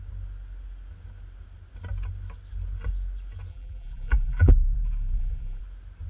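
A squirrel feeding on mango right against the microphone: a run of small clicks and knocks as it moves on the metal tray and brushes the camera, the loudest two knocks a little past the middle, over a low rumble. A few faint bird chirps come near the end.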